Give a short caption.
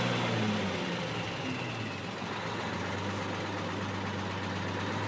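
The 6V92 Detroit two-stroke V6 diesel of a 1979 Kenworth W900 dump truck running while it drives the hydraulics that raise the dump bed.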